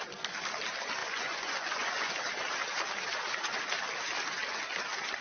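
Studio audience applauding: a dense, steady patter of many hands clapping.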